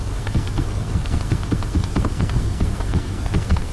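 Stylus tapping on a drawing tablet as block letters are handwritten: a quick, irregular run of light clicks, several a second.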